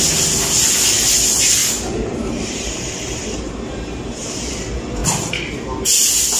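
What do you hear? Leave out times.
Automatic fabric spreading machine running, a steady hum under a hiss.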